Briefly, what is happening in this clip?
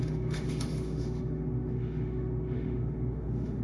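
Steady low hum of a refrigerated drink vending machine's cooling unit, with a few light clicks.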